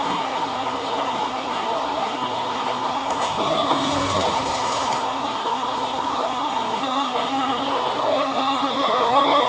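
A scale RC Volvo excavator's hydraulic pump whirs steadily while the arm works. About three and a half seconds in comes a short hissing rush with a low rumble as the bucket empties into the hauler's bed.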